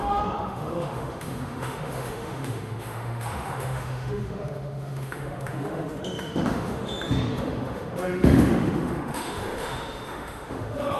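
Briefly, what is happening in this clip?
Indistinct voices echoing in a large sports hall.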